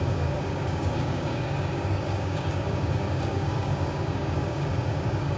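Sliced pork bubbling in its own juices in a lidded pan on the hob: a steady low rumble with faint scattered pops.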